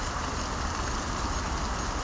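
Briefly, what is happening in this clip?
Steady outdoor hiss over a low rumble, the kind wind and weather make on a small camera's microphone.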